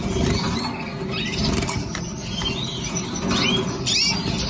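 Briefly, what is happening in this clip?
Caged canaries giving many short, high chirping calls and fluttering their wings, over a steady low hum.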